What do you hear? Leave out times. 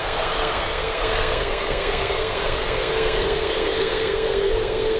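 Airbus A321neo's CFM LEAP-1A turbofan engines running at taxi power: a steady jet whine and rush.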